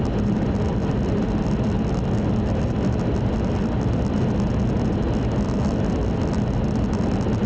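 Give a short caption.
Steady interior running noise of an E5 series Shinkansen travelling at speed, heard inside the passenger cabin: an even, unbroken drone with a low hum underneath.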